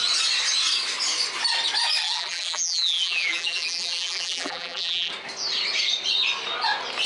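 Many caged pet birds, parrots among them, chirping and squawking together without a break, with one clear whistle falling in pitch for almost a second, about two and a half seconds in.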